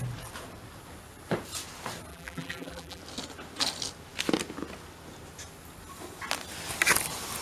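Scattered light clicks, taps and crinkles as a plastic bag and a blister pack of pills are handled, with a few sharper ticks about one and a half seconds in, about four and a half seconds in and near the end.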